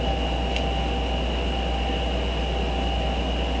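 Steady low electrical hum and hiss with a thin high-pitched whine running through it, and a single faint click just under a second in.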